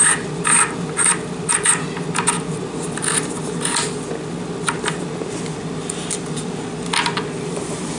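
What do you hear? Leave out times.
Krinkov-style muzzle brake being screwed by hand onto the threaded muzzle of a PAP M92 AK pistol, its spring-loaded detent pin clicking over the notches in the brake.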